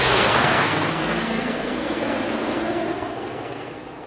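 Propeller aircraft engines droning as the plane passes, loud at first and then fading away over the last couple of seconds.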